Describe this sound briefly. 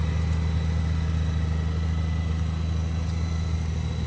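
2014 Honda Valkyrie's 1,832 cc flat-six engine idling steadily, freshly started.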